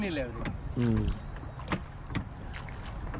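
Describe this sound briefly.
Rowboat being rowed with a pair of oars: several sharp knocks as the oars work in their rowlocks.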